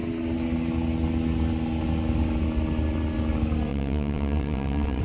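Steady engine drone: one pitched hum with even overtones that drift slightly in pitch around the middle, over a constant low rumble.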